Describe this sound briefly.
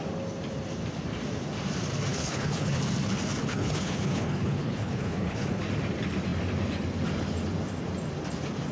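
Freight train container wagons rolling past at close range: a loud, steady rumble of steel wheels on rail with clattering over the rail joints.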